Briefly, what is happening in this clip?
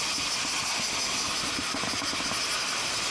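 Steady shrill chorus of summer insects with a fine, fast pulsing. A few short clicks and knocks sound over it.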